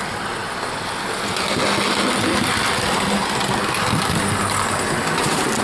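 Hornby OO gauge Maunsell S15 model steam locomotive running on the layout: a steady motor hum with its wheels clicking over rail joints and points, louder from about one and a half seconds in. It runs smoothly, with no grinding from the motor.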